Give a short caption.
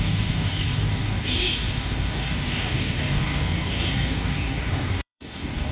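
Street traffic: a steady low rumble of passing vehicles with a few short horn toots.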